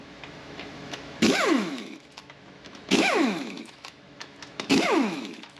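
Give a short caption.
A handheld power tool with a socket running out the 8 mm valve body bolts on a Ford 4F50N automatic transmission.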